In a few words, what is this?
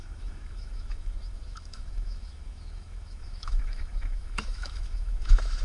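fish splashing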